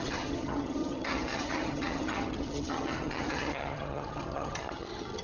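Dense metallic clinking and clattering, like metal tools or utensils knocked together, with a couple of brighter scraping swishes midway, over a steady low hum.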